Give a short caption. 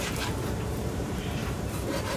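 Chef's knife cutting raw pork shoulder into chunks on a plastic cutting board: rubbing, sawing strokes through the meat, with irregular knocks of the blade on the board.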